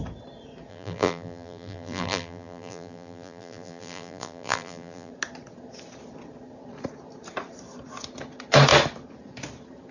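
Handling of a trading card and a clear plastic penny sleeve: soft rustles and light clicks as the card is slid in and handled. One sharp, loud knock about eight and a half seconds in, as something is set down on the table.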